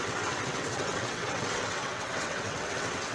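Electrically driven wooden chekku (cold-press oil mill) running, its motor and drive turning the pestle in the mortar with a steady mechanical noise and faint irregular ticks.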